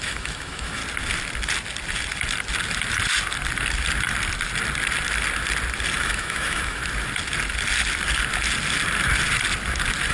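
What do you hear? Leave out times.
Skis ploughing through more than 50 cm of fresh powder snow.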